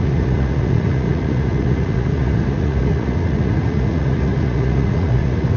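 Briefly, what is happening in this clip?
Steady cabin noise of a Boeing 717 in flight, heard from inside the cabin: a constant low rumble from its two rear-mounted Rolls-Royce BR715 turbofans and the airflow, with a faint steady hum on top.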